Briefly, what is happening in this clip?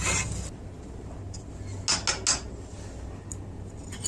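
Hand file rasping along the edge of a mountain goat horn handle scale held in a bench vise, in quick, even back-and-forth strokes.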